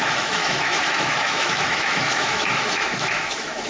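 A crowd applauding with scattered clapping, rising a little after the start and fading slightly near the end.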